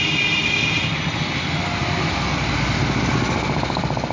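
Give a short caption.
Motorcycles passing close by on a city road, their engines running as they go past, over steady traffic noise.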